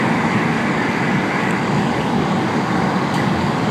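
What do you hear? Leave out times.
Cabin noise inside a 521-series electric train running along the line: a steady rumble and rush of wheels and air.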